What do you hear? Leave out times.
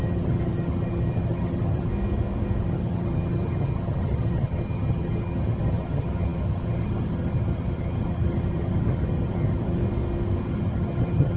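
NSW TrainLink Oscar electric train standing at the platform, its onboard equipment humming steadily with several held tones.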